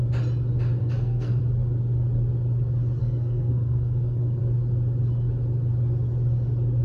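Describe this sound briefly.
A steady low hum.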